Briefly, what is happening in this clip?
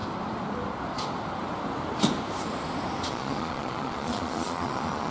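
GWR 0-6-0 pannier tank steam locomotive moving slowly along the station track.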